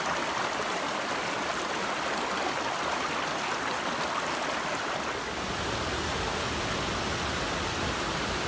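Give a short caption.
Small mountain brook-trout stream rushing steadily over rocks and small cascades.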